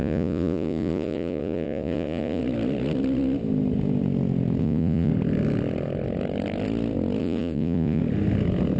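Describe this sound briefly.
Motocross bike engine under race load, revving up and falling back over and over as it accelerates along the dirt track.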